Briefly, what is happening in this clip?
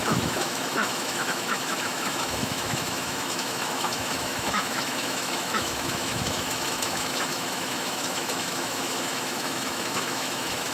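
Domestic ducks quacking in short, scattered calls, with splashing as they bathe in a backyard pond.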